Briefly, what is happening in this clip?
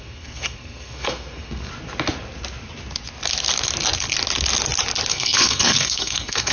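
Baseball cards being flicked through with scattered soft clicks.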